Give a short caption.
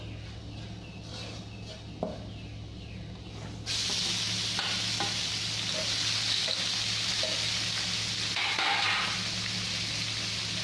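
A metal spatula scraping and tapping around a wok as chopped ginger fries in a little oil.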